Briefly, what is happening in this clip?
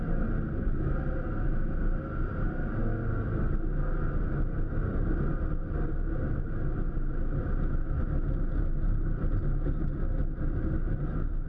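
Cub Cadet LTX1050 KW lawn tractor's engine running steadily under load while plowing snow.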